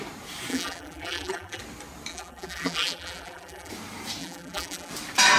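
Hand-cranked wire rolling mill working a fine-silver bar: light clicks and ticks of the gears and rollers as it turns, then a loud metallic clank that rings briefly, about five and a half seconds in.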